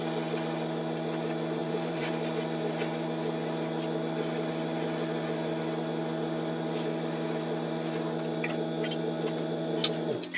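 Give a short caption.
A few clicks and knocks of handling.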